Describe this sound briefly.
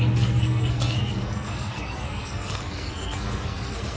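A bird calling a quick run of short rising chirps over a low steady hum.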